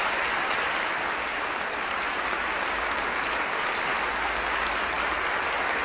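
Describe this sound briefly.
Large audience applauding steadily in a concert hall: a dense, even patter of many hands clapping that holds for the whole stretch.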